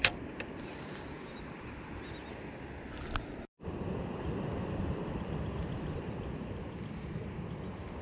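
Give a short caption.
Wind buffeting the camera microphone outdoors on open water, a steady low rumble.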